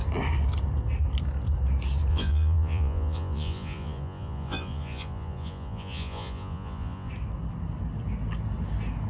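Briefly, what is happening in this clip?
Metal spoon clinking and scraping against a ceramic plate while eating.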